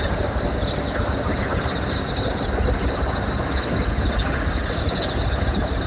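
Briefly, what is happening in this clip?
Night insects chirping steadily in a high, pulsing trill over a low, uneven rumble.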